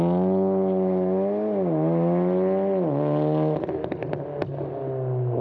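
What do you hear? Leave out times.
A Stage 2-tuned VW Golf 7.5R with a custom exhaust and its turbocharged 2.0-litre four-cylinder accelerating hard. The engine note climbs.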